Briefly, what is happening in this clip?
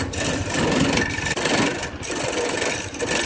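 Wood lathe spinning a glued-up wooden blank while a hand-held turning tool cuts into it. The result is a steady, rough scraping hiss of the cut over the running lathe, which dips briefly a few times.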